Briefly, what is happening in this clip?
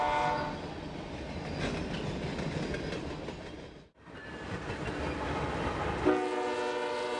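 Freight train locomotive's multi-tone air horn sounding a series of blasts.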